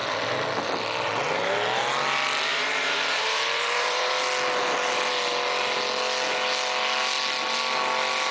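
Lifted 4x4 truck's engine revving up over a few seconds, then held at steady high revs as the truck ploughs through a deep mud pit.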